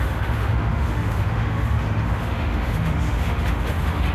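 Steady low outdoor rumble, with a few faint bird chirps in the second half.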